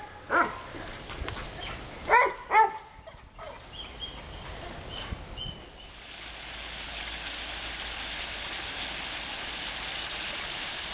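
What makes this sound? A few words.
dog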